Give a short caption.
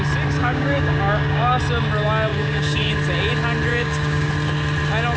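A 2005 snowmobile's engine running under way.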